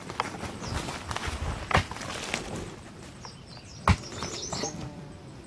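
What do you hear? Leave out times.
A hoe's blade chopping into earth.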